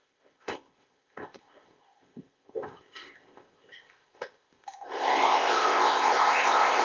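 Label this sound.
hair dryer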